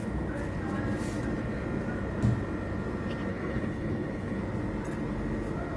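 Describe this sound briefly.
Salted water at a rolling boil in a large steel pot, bubbling steadily under a faint steady hum.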